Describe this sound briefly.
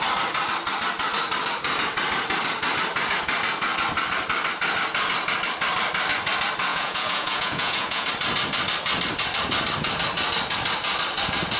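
Steam locomotive 'River Irt', a 15-inch-gauge 0-8-2, hissing loudly as steam escapes around its cylinders, with a rapid, even fluttering pulse through the hiss.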